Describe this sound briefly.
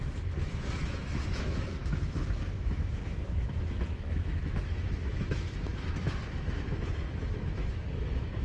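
Freight train rolling along the track: a steady low rumble with clacking of wheels over the rails.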